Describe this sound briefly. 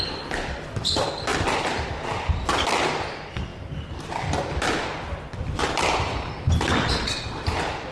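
Squash rally: irregular sharp hits of the ball off rackets and the court walls, with footsteps and short squeaks of shoes on the wooden court floor.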